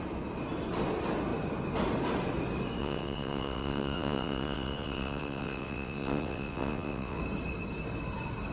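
New York City Subway F train pulling into an underground station: a steady rumble of steel wheels on rail, with high thin wheel squeal that shifts pitch midway and a few sharp knocks.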